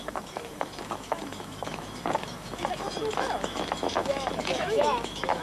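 Footsteps of a small group walking on a pavement, with children's voices chatting faintly in the second half. A school bell rings faintly in the distance.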